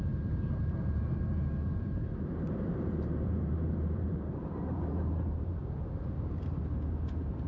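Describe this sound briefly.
Airbus A320-200 cabin noise during takeoff and initial climb: a loud, steady deep rumble of the jet engines and airflow.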